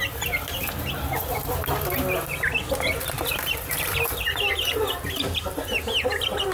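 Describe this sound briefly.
A flock of young chickens clucking and peeping as they eat, many short high calls overlapping without a break, with scattered sharp clicks.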